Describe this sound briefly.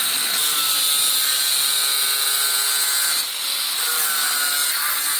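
Irregular knocks and scrapes of tools and metal on a steel sheet.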